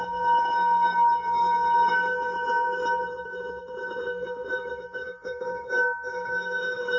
Sound effects > Other
Metal on metal scrapping using a contact mic.
metal, scrapping, contact, mic